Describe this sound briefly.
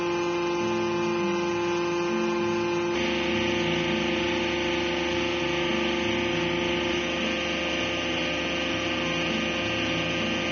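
Hydraulic test bench running steadily under load, its electric motor and pump whining with several steady tones as they drive a Kawasaki Staffa HMKB200 radial-piston hydraulic motor at about 110 litres a minute and 104 bar.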